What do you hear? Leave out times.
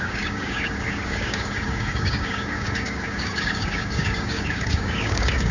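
Young guinea fowl chirping and squawking around a freshly filled feed dish, many short calls close together.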